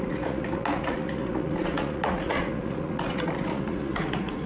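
Long plastic spoon stirring juice in a plastic jug, knocking against the sides and bottom in irregular clicks and taps, with a faint steady hum underneath.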